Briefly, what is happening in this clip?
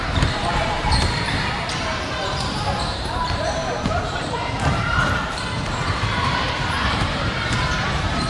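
Several basketballs bouncing irregularly on a wooden court during warm-ups, echoing in a large hall, under a steady background of crowd chatter.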